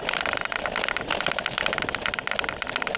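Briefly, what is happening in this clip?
Cyclocross bike ridden hard over bumpy grass, heard from a seat-mounted camera: a continuous rattling clatter of the bike and mount over rough ground, with tyre and drivetrain noise.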